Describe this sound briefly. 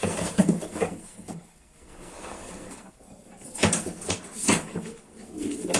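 Racing pigeons cooing, low rolling coos in bouts, with a few sharp clicks and knocks in between.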